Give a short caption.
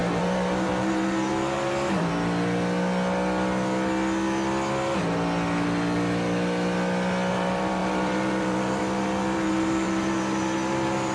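Citroen C1's 1.0-litre three-cylinder engine pulling hard under acceleration, heard from inside the cabin. Its pitch climbs slowly, with a few sudden steps in pitch.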